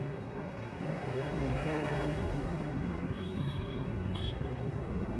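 Steady low vehicle engine hum, even throughout, with a few short high chirps about three and a half seconds in.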